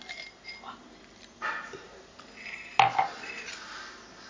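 A few scattered clinks and knocks of a drinking glass being handled and set down on a table, with the boiled egg inside it. The loudest knock comes about two and a half seconds in.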